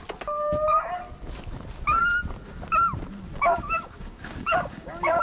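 Hunting beagles baying, the cry of hounds working a rabbit: one long held howl about half a second in, then a string of short yelping bays that drop in pitch.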